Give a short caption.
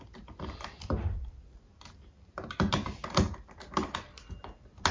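Irregular light clicks and taps from a small screwdriver turning the screw terminals of a small plastic adapter, clamping power wires into them.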